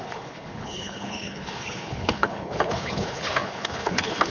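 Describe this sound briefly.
Table tennis rally.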